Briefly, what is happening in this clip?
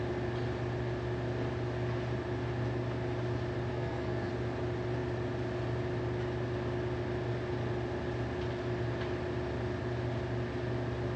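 Produce washing machine running steadily, a constant motor hum with several fixed tones.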